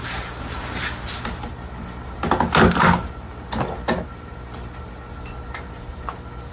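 Domestic cat eating dry kibble from a ceramic bowl: faint crunching clicks, with a brief cluster of louder knocks about two and a half seconds in and a couple more soon after.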